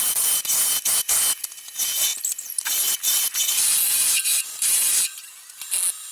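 Turning tool cutting the inside of a camphor laurel bowl spinning on a wood lathe: a hissing scrape of steel on wood, broken into short stretches that start and stop abruptly, with the lathe's faint steady whine underneath.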